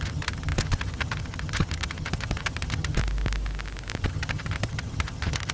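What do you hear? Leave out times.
Crackle and pops of a phonograph record's surface noise, irregular clicks over a faint hiss, with a low hum that swells and fades a few times.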